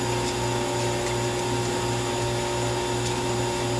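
Steady electrical mains hum with a faint hiss. The quiet kneading of the epoxy putty adds no distinct sound.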